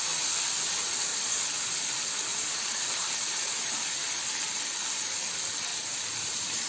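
Garlic and green chilli paste sizzling steadily in hot mustard oil in an iron kadhai: the paste is frying in the tempering.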